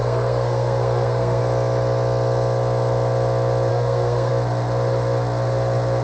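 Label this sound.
espresso machine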